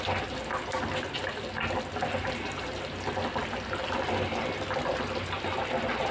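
Thick curry gravy bubbling at a simmer in a metal kadhai, with irregular small pops and soft plops as fried potato koftas are set into it by hand.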